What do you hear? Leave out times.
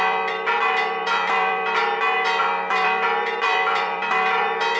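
A peal on all four church bells, pitched E, B-flat, A-flat and G-flat.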